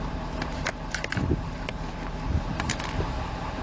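Pickup truck engine idling steadily, with a few sharp clicks and some soft low thumps over it.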